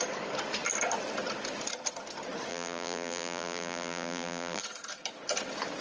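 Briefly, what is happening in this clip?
Metal clicks and clinks of a steel spanner and a reusable hydraulic hose fitting being screwed together in a vise.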